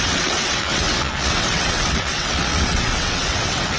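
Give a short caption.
Hurricane wind and heavy rain: a steady rushing noise with a deep low rumble underneath and a few brief louder gusts.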